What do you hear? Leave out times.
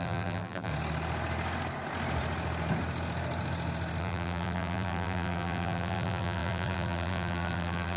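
Sonalika tractor's diesel engine running under load.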